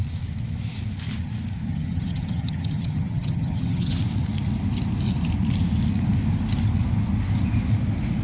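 A loud, steady low rumble that slowly grows louder, with a few short crackles of dry leaf litter being brushed by hand.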